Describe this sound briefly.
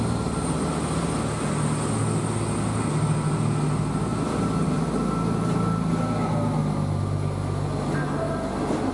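Renfe Class 599 three-car diesel multiple unit pulling out of the station, its diesel engines running under power with a steady low drone that shifts pitch a few times as the cars roll past, over a faint thin high whine.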